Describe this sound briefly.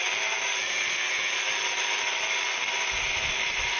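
Angle grinder cutting through the steel shell of a refrigerator compressor. It gives a steady high whine that dips in pitch a few times as the disc is pressed into the metal.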